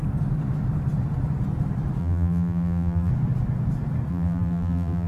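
Steady low rumble of engine and road noise inside a moving car's cabin while driving along a town street.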